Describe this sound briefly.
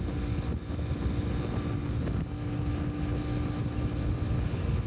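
A vehicle engine running under way with road and wind noise.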